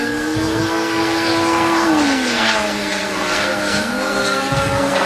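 Electric motors and propellers of Flex Innovations RV8 model planes flying in formation, a steady whine with several tones. The pitch drops about two seconds in as the throttle comes back and rises again about four seconds in.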